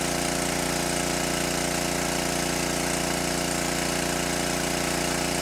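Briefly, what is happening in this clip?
A small petrol-engine water pump running steadily at a constant speed, with its jet of water gushing and splashing out of the outlet hose.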